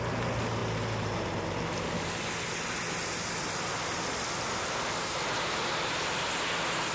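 Steady rushing noise, with a low machine hum that fades out about one and a half seconds in.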